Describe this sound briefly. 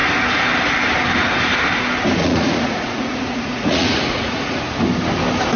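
Downpipe roll forming machine running.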